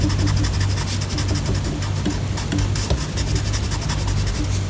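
Colored pencil scratching faintly on drawing paper in quick, short back-and-forth strokes as the hair is shaded in, over a steady low hum.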